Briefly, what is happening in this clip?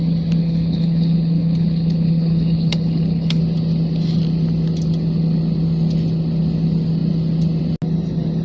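Airliner cabin noise while taxiing.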